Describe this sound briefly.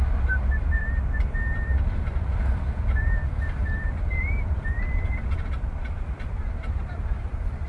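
Steady low rumble of a car driving, heard from inside the cabin.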